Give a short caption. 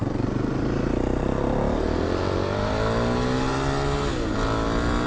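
Adventure motorcycle engine accelerating under load.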